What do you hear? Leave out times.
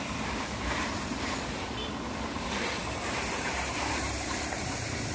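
Pressure-washer jet spraying onto a scooter and splashing off the bodywork and wet concrete: a steady hissing rush of water.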